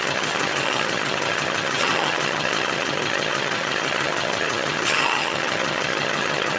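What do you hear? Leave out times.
Rebuilt Land Rover 110 diesel engine idling steadily with a regular clatter. The owner hears a chuffing at the back and too much back pressure, with oil being pushed out of the breather, and wonders whether a piston ring broke during the rebuild.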